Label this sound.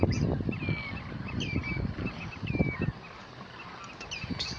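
water birds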